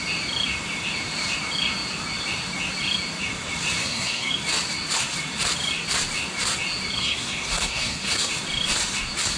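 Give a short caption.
Crickets and other insects chirping steadily.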